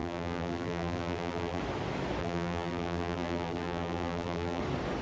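A steady, even rushing noise of moving air, with no distinct events in it.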